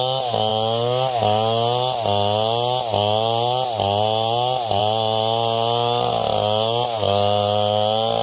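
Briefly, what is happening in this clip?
Stihl MS070 two-stroke chainsaw ripping lengthwise through a coconut log, running loud and continuously. Its engine pitch rises and dips over and over as the chain loads up in the cut and recovers, with four deeper dips.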